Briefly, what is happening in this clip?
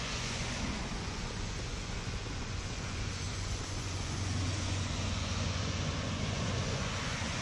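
Vehicles driving through a flooded road.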